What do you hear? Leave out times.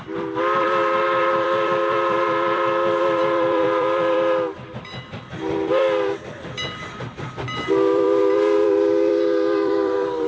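Chime steam whistle of a steam locomotive blowing two long blasts, a short one and a final long one, the grade-crossing signal. Under the whistle, the rhythmic exhaust chuffs of two steam locomotives working a passenger train quicken as the train approaches.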